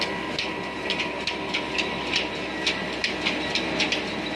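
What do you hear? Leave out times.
Old stationary diesel engine running steadily, driving a flour mill through flat belts, pulleys and a line shaft.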